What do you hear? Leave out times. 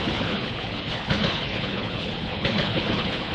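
Intermodal freight train's double-stack container cars and trailer flatcars rolling past: a steady rolling noise of steel wheels on rail, with frequent clicks as wheels cross the rail joints.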